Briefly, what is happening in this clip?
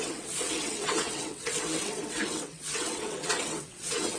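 A water buffalo being milked by hand.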